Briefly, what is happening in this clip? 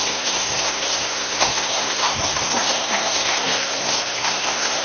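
Hailstorm: a dense, steady hiss of hail and rain coming down, packed with small sharp ticks of hailstones striking.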